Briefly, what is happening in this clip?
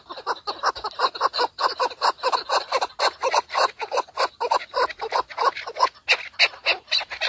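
Chukar partridge calling.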